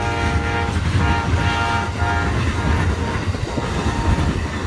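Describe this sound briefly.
Amtrak GE Genesis diesel locomotive's multi-note air horn played as a horn show: a long run of short toots and held blasts, growing louder as the train approaches, the chord dropping in pitch as it goes by. The loud rush and clatter of the passing train follows.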